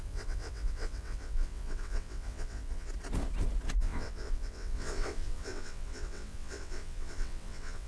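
Steel broad fountain pen nib on a Kanwrite Legacy ebonite pen scratching softly across paper while cursive is written, the faint audible feedback of a wet nib, with one light knock a little before halfway.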